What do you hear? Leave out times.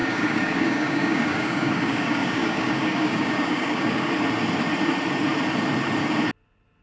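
Sovol Zero 3D printer running a fast print.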